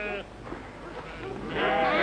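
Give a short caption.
A flock of sheep bleating, several wavering calls overlapping one another.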